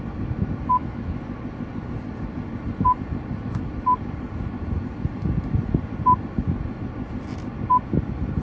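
Jaguar XF touchscreen infotainment system beeping at each tap: five short single-pitch beeps at uneven intervals, over a steady low cabin hum.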